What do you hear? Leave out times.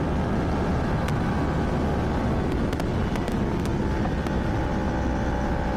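2019 Yamaha R1's crossplane inline-four running at high speed under heavy wind rush over the bike-mounted microphone, its note shifting as the bike slows and drops from fourth to third gear.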